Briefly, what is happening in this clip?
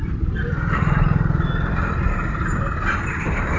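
Vehicle noise inside the cab of a broken-down Tata mini-truck being towed behind a tractor: a steady low rumble from the tractor's diesel engine and the rolling vehicle.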